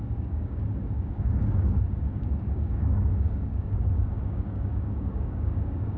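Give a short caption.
Steady low rumble of a car on the move, heard from inside the cabin.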